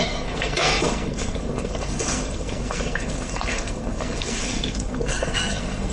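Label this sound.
simmering stew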